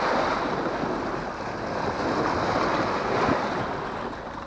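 Sea waves washing and breaking over a rock breakwater: a continuous rushing surf that swells and eases.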